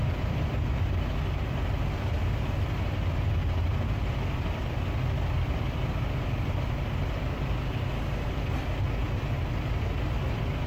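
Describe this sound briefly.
Steady low rumble with a hiss over it, from a running vehicle engine.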